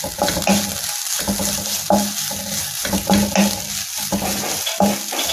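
A wooden spatula stirring and scraping grated coconut with shallots and curry leaves as they roast in a nonstick pan, the spatula knocking against the pan in irregular strokes over a steady frying hiss.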